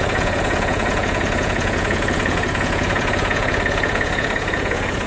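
Massey Ferguson 241 DI tractor's three-cylinder diesel engine idling steadily.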